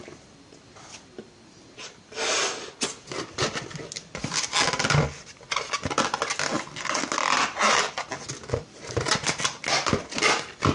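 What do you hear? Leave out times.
Small rubber balloons being handled, stretched and rubbed between the hands on a tabletop.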